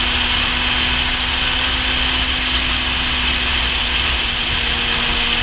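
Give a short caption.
Kawasaki Z750's inline-four engine running at highway speed under heavy wind rush buffeting the microphone.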